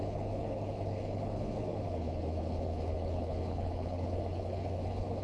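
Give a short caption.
John Deere 7530 Premium tractor's six-cylinder diesel engine running hard under load, hauling a 3000-gallon slurry tanker on the road, with a serious note.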